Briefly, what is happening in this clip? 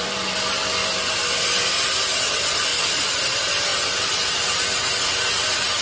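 Band sawmill running steadily, its blade sawing through a log on the carriage, with a constant machine hum under the cutting noise.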